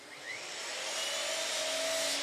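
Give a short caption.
Bosch sliding mitre saw making two cuts through a thin board: each time the motor spins up with a rising whine.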